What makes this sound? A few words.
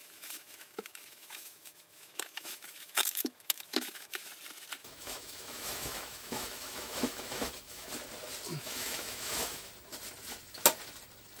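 bubble wrap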